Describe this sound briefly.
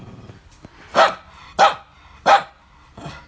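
Small long-haired white dog barking.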